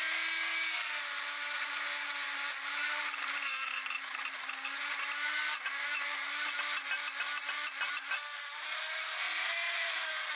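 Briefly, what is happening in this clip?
Cordless rotary tool with a small wire wheel brush running at speed, scrubbing leftover grime out of the nooks of an aluminium engine case.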